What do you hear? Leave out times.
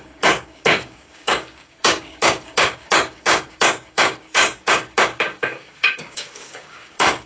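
Hand hammer forging a red-hot steel bar on an anvil.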